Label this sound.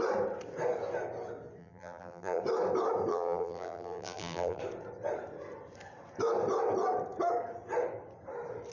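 dog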